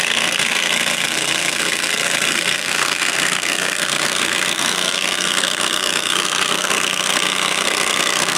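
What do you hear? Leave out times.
John Deere 317 garden tractor engine running under a full pull load as it drags a stoneboat weight sled.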